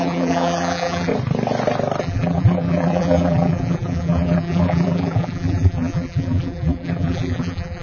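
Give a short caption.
Motorcycle engine running while the bike is ridden through river water deep enough to reach the engine.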